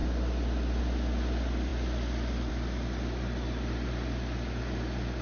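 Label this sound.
ice cream truck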